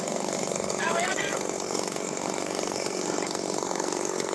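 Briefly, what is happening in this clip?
Two-stroke chainsaw, the Echo Godzilla 1201, running steadily at a constant pitch, with a voice heard briefly over it a few times.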